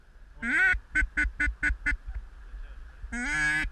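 Ducks quacking: one call, then a quick run of five short quacks at about four a second, then a longer drawn-out quack near the end.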